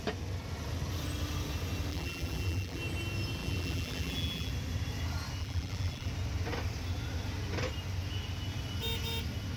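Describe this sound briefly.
Street traffic heard from inside an auto-rickshaw: a steady low engine rumble, with horns tooting again and again, short blasts scattered throughout.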